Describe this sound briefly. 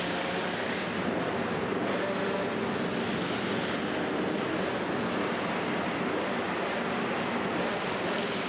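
Mini bike engines racing around a dirt flat track, a loud continuous buzz whose pitch wavers as the riders throttle on and off through the turns.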